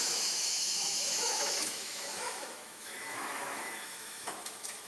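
Automatic die cutting machine with a suction-cup robot arm at work: a loud high air hiss for about the first two seconds cuts off suddenly, then quieter mechanical running with a few light clicks near the end.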